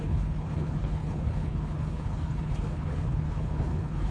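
Semi truck cruising at highway speed, heard from inside the cab: the diesel engine's steady low hum under even road and wind noise.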